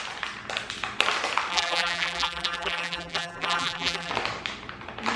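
Plastic snack bag crinkling and crackling continuously as it is twisted and pulled at its sealed top by hand in a struggle to tear it open.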